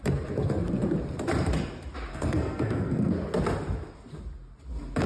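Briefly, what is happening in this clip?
Skateboard riding a wooden mini ramp.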